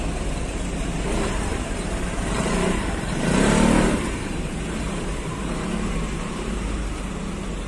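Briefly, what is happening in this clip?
Steady hum of road traffic.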